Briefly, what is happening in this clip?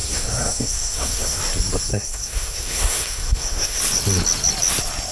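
Insects chirping in a steady, high, rapidly pulsing trill, with a few dull low thumps.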